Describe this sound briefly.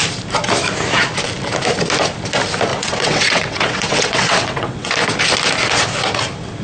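Packaging being handled: paper inserts, cardboard box flaps and bubble wrap rustling and crinkling in irregular crackles and taps.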